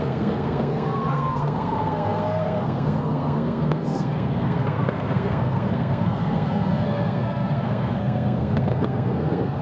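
BriSCA F1 stock cars' V8 engines running steadily as the cars circle the track, with a few faint sharp pops.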